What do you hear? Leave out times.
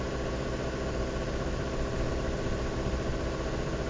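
A steady low hum with many even overtones, unchanging throughout.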